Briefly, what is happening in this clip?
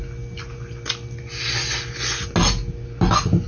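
Close-up chewing of a mouthful of rice, with small wet mouth clicks.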